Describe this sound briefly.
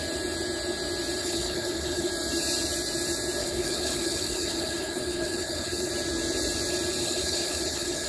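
TIG welding arc burning steadily on steel from a Tooliom TL-200T high-frequency TIG welder: a continuous hissing buzz with a steady hum.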